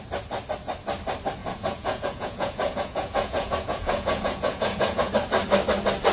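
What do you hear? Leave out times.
Small narrow-gauge steam locomotive.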